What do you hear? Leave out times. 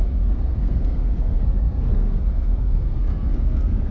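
Car engine running steadily with tyre rumble on a dirt road, heard from inside the cabin while driving slowly: a constant low rumble under a steady hum.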